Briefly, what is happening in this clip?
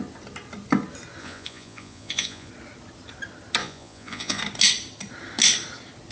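Metal clicks and clinks as the bolts and steel sprocket of a motorized-bike rear sprocket kit are handled against the bicycle wheel's spokes and hub. The clicks are irregular and sharp.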